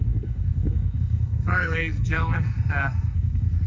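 Side-by-side UTV engine idling with a steady low rumble.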